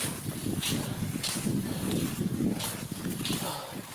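Cross-country skiing on snow: rhythmic hissing swishes of skis and poles every half second to a second, over a steady rumble of wind on the microphone.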